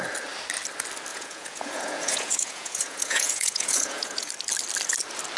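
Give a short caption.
Scattered light clicks, crunches and rustles of hands handling gear and a catch on the ice.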